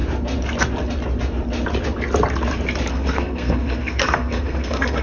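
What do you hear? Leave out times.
Hot water sloshing and splashing in a small plastic bucket as hair dye is stirred into it and a wig is worked under by hand, in many short irregular splashes.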